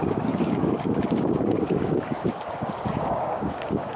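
Wind buffeting the microphone outdoors: an uneven, low rumble in irregular gusts that eases off over the few seconds.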